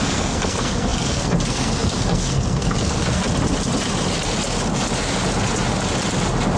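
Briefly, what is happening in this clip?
Heavy rain falling steadily and loudly, with a low rumble underneath.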